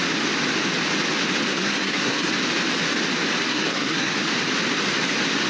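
Whitewater river rapids rushing with a steady, even roar.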